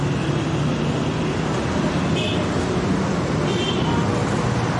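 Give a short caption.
A few light clinks.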